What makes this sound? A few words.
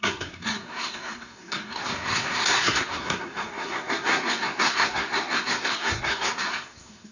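toys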